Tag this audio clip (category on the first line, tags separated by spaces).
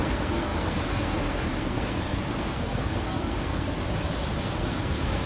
Soundscapes > Urban
istituto-svizzero Italie morning ambiance swift crane italia Roma construction birds rooftop field-recording crows parrot parakeet seagull cityscape